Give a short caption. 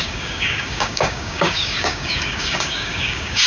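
Wild birds of an Australian forest calling.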